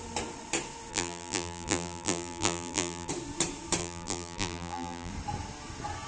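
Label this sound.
hammer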